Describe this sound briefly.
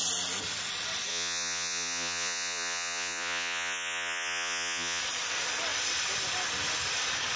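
Steam hissing steadily from the Mikado 2-8-2 steam locomotive standing at rest.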